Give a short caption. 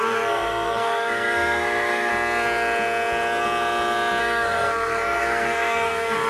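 Jointer cutterhead planing the face of a long African mahogany board: a steady high whine with many overtones.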